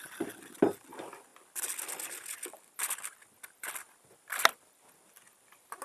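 Handling noise: scattered clicks and knocks with short rustling bursts between them. The sharpest knock comes a little past halfway.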